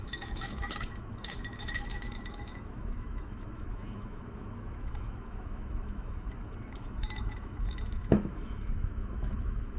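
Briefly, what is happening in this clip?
Ice cubes clinking against a tall drinking glass as the iced drink is stirred with a straw, in a busy run of ringing clinks early on and a few more later.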